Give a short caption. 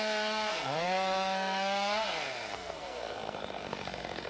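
Gas chainsaw revving in a run of quick bursts.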